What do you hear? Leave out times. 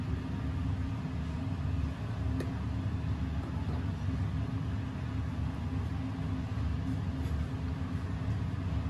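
A steady low rumble of kitchen equipment, with a few sharp clinks of stainless steel bowls being handled.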